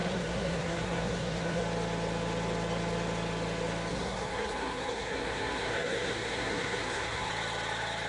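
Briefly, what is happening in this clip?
Case Ingersoll 226 garden tractor's 16 hp Onan engine running steadily, with the front snowblower engaged and its auger, rebuilt jackshaft and pulleys spinning free with no snow load.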